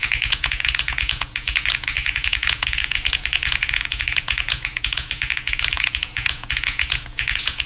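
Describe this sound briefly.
Fast, continuous typing on a Tofu65 2.0 custom mechanical keyboard with HMX Canglan V2 switches, GMK Handarbeit R2 keycaps, a polycarbonate plate and full foam.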